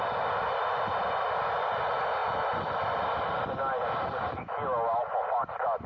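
Satellite FM downlink from TEVEL-3 received on an Icom ID-4100A, heard through the radio's speaker: a steady, band-limited hiss. About four seconds in, garbled, warbling voices break through, from stations transmitting over one another on the satellite, a stomp fest.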